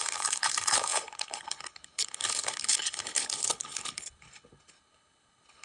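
Crinkling of packaging as a pack of craft papers is picked up and handled, in two spells over the first four seconds, then near silence.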